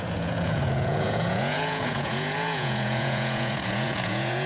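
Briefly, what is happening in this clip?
Mud-bogging pickup truck engines revving hard as the trucks plough through a deep mud pit. The pitch climbs and falls again and again as the drivers work the throttle.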